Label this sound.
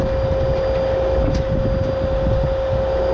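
heavy machinery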